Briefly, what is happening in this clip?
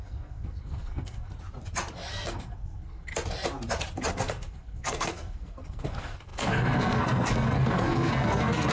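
Log-peeling machine: a low motor hum with scattered clanks.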